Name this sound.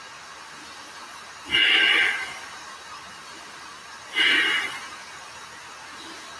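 breathing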